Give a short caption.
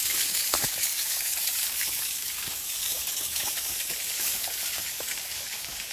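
Small waterfall splashing into a rock pool.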